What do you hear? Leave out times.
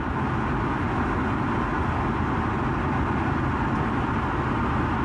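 Steady cabin noise of an Airbus A330-300 in flight: the even rush of airflow and engine drone heard from inside the cabin.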